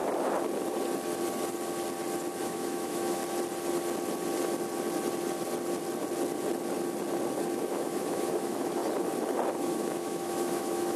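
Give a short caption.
Outboard motor pushing a small fishing boat along at a steady cruising speed: an even motor hum that holds one pitch, over a steady hiss.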